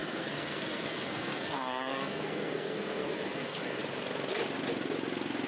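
Steady street-traffic noise with motorbike engines running, a short voice call about one and a half seconds in and a sharp click near the end.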